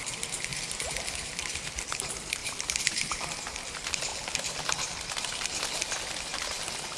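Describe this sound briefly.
A choir's body percussion imitating rain: many hands snapping, patting and rubbing together to make a faint, dense pattering, with a few short faint whistles over it.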